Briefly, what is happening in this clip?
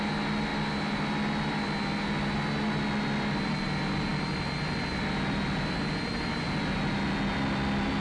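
Small drone's electric motors and propellers whining steadily, heard close up from on board.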